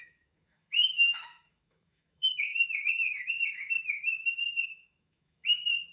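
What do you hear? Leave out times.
Cockatiel whistling over and over.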